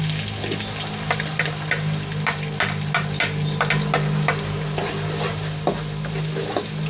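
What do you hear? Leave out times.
Cooking oil sizzling in a non-stick wok, with scattered sharp crackling pops.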